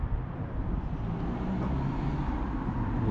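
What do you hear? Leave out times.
Street traffic.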